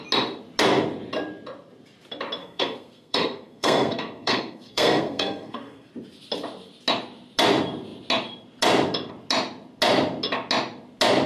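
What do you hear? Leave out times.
Heavy hammer blows on the steel pulley and shaft of a Swaraj 8100 combine harvester.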